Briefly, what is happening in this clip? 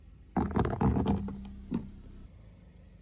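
A car tyre rolling over and crushing plastic objects one after another.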